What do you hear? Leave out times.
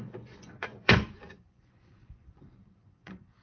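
Small plastic toys being handled and set down on a tabletop: scattered light clicks and taps of plastic figures and cups.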